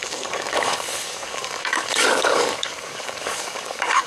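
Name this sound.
stirring spoon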